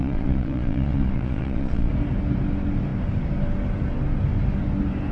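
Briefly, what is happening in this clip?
Steady running noise of a driverless metro train heard from inside the carriage while it travels at speed: a continuous rumble with a low steady hum.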